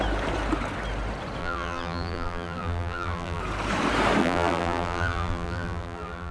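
Outdoor seaside ambience: waves and wind with many short bird calls chirping over them. It swells about three and a half seconds in, then fades out at the end.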